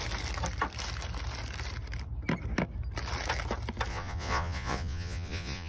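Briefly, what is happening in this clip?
Scattered metallic clicks and clinks of a 10 mm wrench turning the hood hinge bolts loose, over a steady low rumble.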